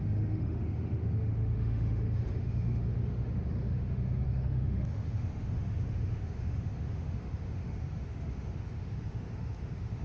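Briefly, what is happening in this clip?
Road vehicle driving at speed, heard from inside the cabin: steady engine drone and tyre-on-road rumble.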